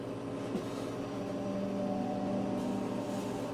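Steady electrical hum of a running household appliance, with a lower hum tone coming in about a second in, and a faint click near one second.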